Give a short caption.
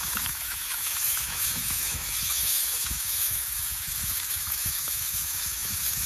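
Food frying in a cast iron skillet.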